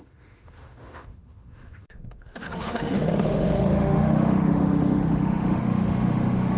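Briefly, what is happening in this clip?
Suzuki 2.5 hp single-cylinder four-stroke outboard motor running steadily at constant speed, pushing a 12-foot aluminium Jon boat across the water.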